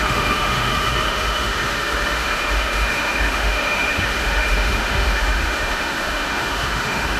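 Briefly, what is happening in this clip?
H0-scale model freight train running on the layout's track: a steady rolling rumble with an even, high-pitched motor whine.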